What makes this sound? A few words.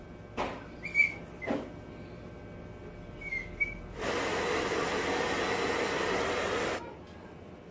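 hair dryer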